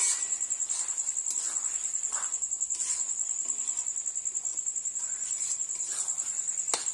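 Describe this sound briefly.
Metal spatula scraping and knocking against an aluminium kadai in irregular strokes as chicken curry masala is stirred and fried down, over a steady high cricket trill.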